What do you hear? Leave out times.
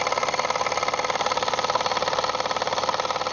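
Model stationary steam engine running, its small single cylinder chuffing in a fast even rhythm.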